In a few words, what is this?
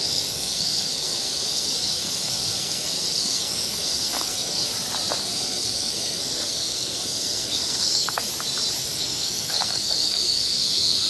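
insects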